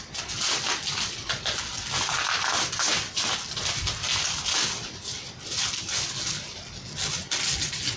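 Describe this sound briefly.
Plastic bubble-wrap packing bag crinkling and rustling irregularly as it is pulled open by hand, with a paper card rustling.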